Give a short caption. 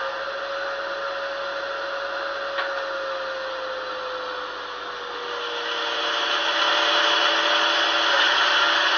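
Diesel engine sound of a Piko V 200 model locomotive, a humming note that slowly falls in pitch.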